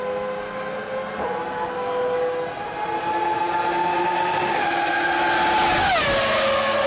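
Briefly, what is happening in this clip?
Ferrari Formula 1 car running at high revs, its engine note climbing in steps through gear changes.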